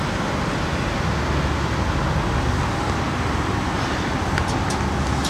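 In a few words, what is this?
traffic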